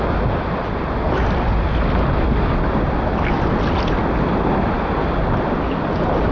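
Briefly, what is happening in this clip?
Wind buffeting the microphone over water rushing and slapping around a Stellar S18 G2 sea kayak under way in a moderate breeze.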